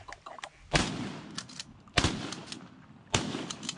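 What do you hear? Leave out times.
Shotgun blasts at ducks.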